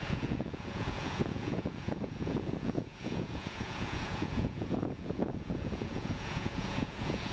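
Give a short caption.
A-10 Thunderbolt II jets taxiing past, their twin General Electric TF34 turbofans running at low taxi power: a steady rush of jet noise with a thin high whine over it.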